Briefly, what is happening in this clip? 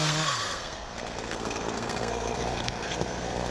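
Stihl MS 150 top-handle two-stroke chainsaw running at idle.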